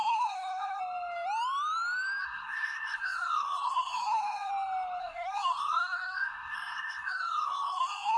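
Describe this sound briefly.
Ambulance siren sounding a continuous wail: each cycle rises quickly in pitch.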